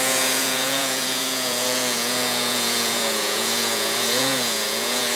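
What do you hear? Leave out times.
Bissell PowerForce Compact upright vacuum cleaner running continuously.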